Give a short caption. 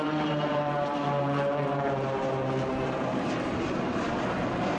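Boeing 727's three Pratt & Whitney JT8D turbofan engines in a low flypast, loud and steady.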